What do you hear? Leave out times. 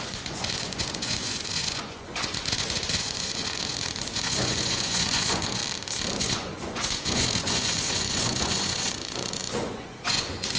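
Electric arc welding: a steady crackling sizzle from the welding arc, broken a few times by short pauses where the arc stops and restarts.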